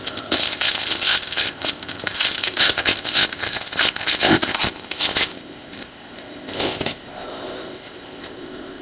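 Foil trading-card pack wrapper torn open and crinkled: a dense run of crackling for about five seconds, then a few scattered rustles.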